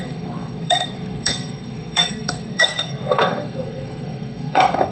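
Metal spoon clinking against a glass mixing bowl while green peas are stirred: about eight sharp, ringing clinks at irregular intervals.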